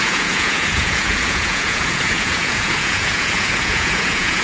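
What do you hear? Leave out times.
Small waterfall and cascading mountain stream rushing steadily over rock.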